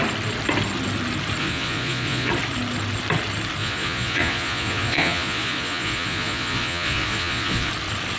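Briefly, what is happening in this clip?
Ground beef frying with a low, steady sizzle. A wooden spatula knocks and scrapes against the pan at irregular intervals as the meat is stirred and broken up.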